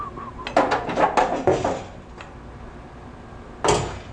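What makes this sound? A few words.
whistling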